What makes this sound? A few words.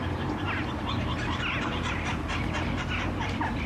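stork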